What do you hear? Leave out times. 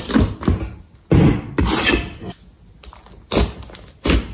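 Hands squishing, pressing and stretching a large lump of glossy slime: sticky squelching with quick runs of small clicks and pops.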